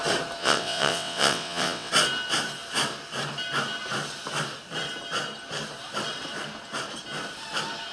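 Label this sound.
steam locomotive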